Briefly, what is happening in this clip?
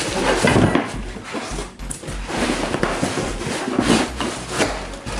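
A styrofoam packing block being handled and pulled out of a cardboard box: irregular rubbing and scraping of foam against cardboard and plastic wrap, with a few sharp knocks.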